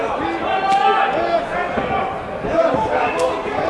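Scattered voices shouting across an arena hall, with two short sharp knocks about a second in and near the end.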